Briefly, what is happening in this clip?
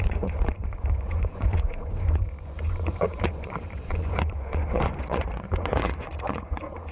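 Wind buffeting the microphone of a camera mounted on a windsurf rig, mixed with water rushing and spray crackling under a planing windsurf board as it carves through a gybe.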